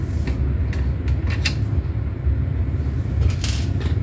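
A few light clicks and taps of receiver parts being handled during disassembly, the last few bunched together near the end, over a steady low hum.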